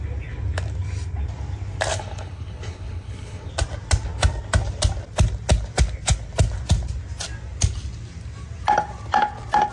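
Wooden pestle pounding garlic cloves and red chillies in a wooden mortar: a quick run of about a dozen strikes, roughly four a second, then three more after a pause.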